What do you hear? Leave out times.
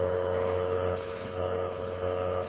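Hyper Tough 3-gallon oil-free air compressor running, its pump motor giving a loud, steady hum.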